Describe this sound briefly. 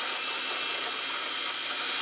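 Electric mixer with a wire whisk attachment running steadily at speed, whipping egg whites toward stiff peaks in a stainless steel bowl.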